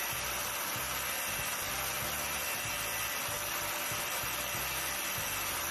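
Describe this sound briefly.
Angle grinder with a grinding wheel running steadily against steel, grinding weld build-up on a flange's machined seat face down to within a few tenths of a millimetre of the surrounding surface.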